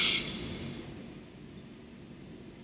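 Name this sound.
breathing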